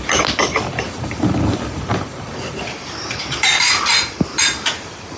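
Dishes and cutlery clinking and scraping in short clusters: a utensil against a metal baking tray and plate as sweet rolls are served, and tea glasses being handled. The loudest clatter comes a little past halfway.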